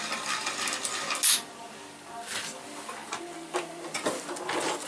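Tools and parts being handled during an engine installation: scattered light clicks and knocks, with one sharp, much louder clank about one and a half seconds in.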